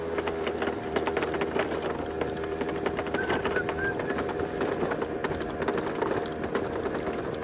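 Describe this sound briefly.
Small motor vehicle engine running steadily with a rattle.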